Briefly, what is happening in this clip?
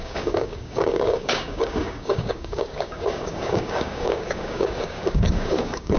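Close-up eating sounds: chewing and crunching of fried chicken and rice, with irregular wet smacks and clicks and fingers tearing the chicken apart. A few louder dull knocks come through now and then.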